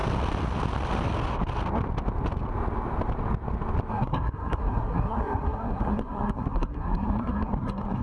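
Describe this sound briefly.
Heavy wind rush over a camera mounted on the outside of a car driven at speed on a race track.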